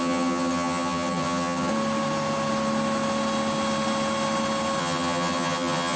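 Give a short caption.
Motor-driven disc of magnets spinning at full speed, giving a steady mechanical whine.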